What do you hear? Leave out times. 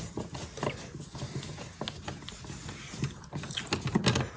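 A screwdriver backing out the mounting screws of wall switches, with the switches being handled: scattered small clicks, scrapes and light metallic taps.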